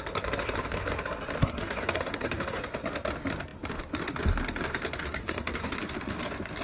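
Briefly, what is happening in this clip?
A plastic toy tram being run along a wooden toy track, its wheels making a dense, rapid clicking rattle like typing, with a couple of low knocks.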